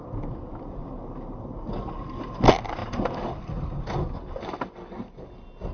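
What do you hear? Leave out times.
Car crash at highway speed, heard from inside a following car: steady road noise.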